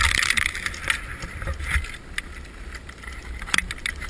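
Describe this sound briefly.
Ice axe and crampons scraping and striking snow-covered granite during mixed climbing.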